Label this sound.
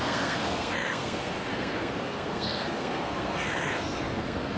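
ocean waves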